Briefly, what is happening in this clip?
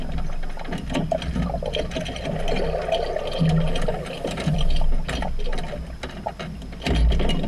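Underwater sound in a swimming pool, muffled as heard through a submerged camera housing: uneven swells of rushing, gurgling bubbles from scuba divers, with many scattered sharp clicks and knocks.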